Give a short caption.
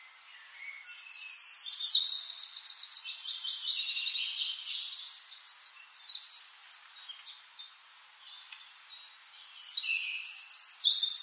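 Birds chirping and trilling in bouts, high and thin.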